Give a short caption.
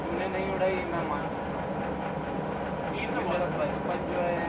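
Detroit Diesel Series 50 engine of a 2001 Gillig Phantom transit bus running steadily.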